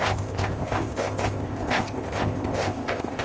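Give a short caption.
Cabin sound of a BMW E30 325i rally car's straight-six engine running steadily under load.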